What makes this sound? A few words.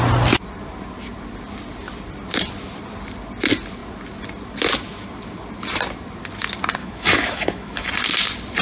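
slime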